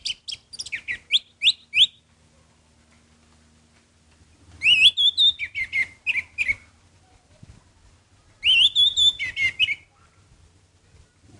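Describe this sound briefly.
Orange-headed thrush singing.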